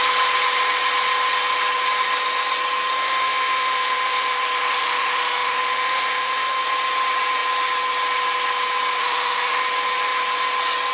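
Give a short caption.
Belt sander switching on.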